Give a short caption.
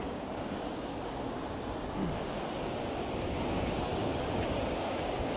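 River rapids rushing steadily.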